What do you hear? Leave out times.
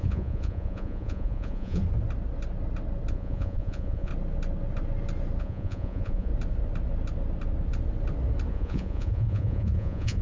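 Engine and road noise inside a moving car's cabin, a steady low rumble.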